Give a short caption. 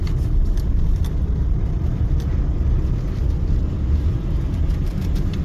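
Steady low rumble of a car's engine and tyres heard from inside the cabin while driving slowly, with a few faint light ticks.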